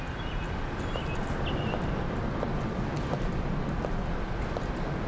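Footsteps walking on gravel, faint and irregular, over a steady low background rumble.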